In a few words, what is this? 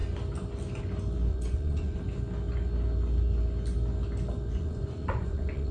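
dishes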